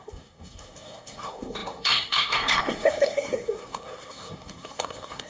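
Excited pet dogs whining and yipping, loudest a little over one and a half seconds in, followed by short whines that fall in pitch.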